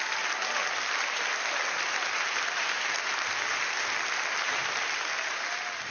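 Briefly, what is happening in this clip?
Large seated audience applauding steadily.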